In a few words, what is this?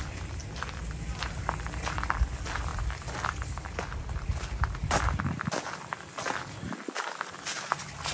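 footsteps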